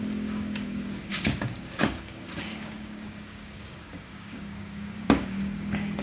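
Old plastic fog lamp cover being pulled off a Toyota Avanza's front bumper, its clips and old adhesive letting go in a series of sharp plastic cracks and clicks, the loudest about five seconds in.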